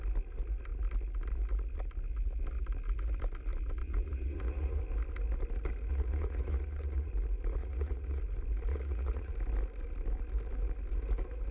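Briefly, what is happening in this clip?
Mountain bike riding fast over a dirt trail: steady wind rumble on the microphone, with many small rattles and clicks from the bike and camera mount as the tyres run over rough ground.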